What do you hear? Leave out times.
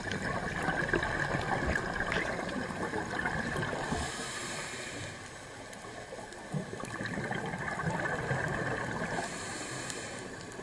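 Scuba diver breathing through a regulator, heard underwater.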